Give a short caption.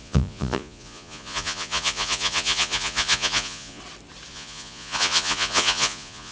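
Wet, soapy polyester jacket fabric scrubbed by hand, rubbed hard against itself in bursts of quick strokes with short pauses between, to work dark stains out with hot water and dish soap.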